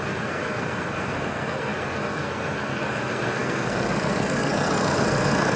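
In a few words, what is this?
car engine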